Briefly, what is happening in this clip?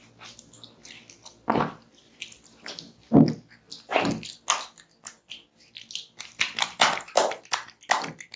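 Wet squishing and smacking of a watermelon slice and oiled hands rubbed over skin coated in fruit pulp, in irregular strokes.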